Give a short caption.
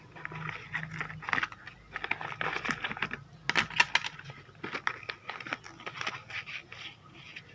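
Folded paper box being handled, its flaps pressed and opened: paper rustling and crinkling with irregular light clicks and taps.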